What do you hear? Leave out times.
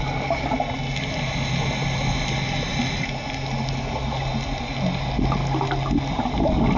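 Underwater scuba breathing.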